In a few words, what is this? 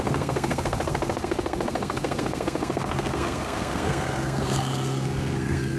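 helicopter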